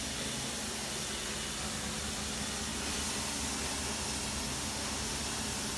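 Steady background hum and hiss with a constant low tone and no distinct events.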